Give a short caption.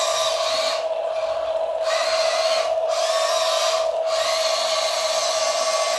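Small electric motors of a Huina RC excavator whining as the arm and bucket are worked.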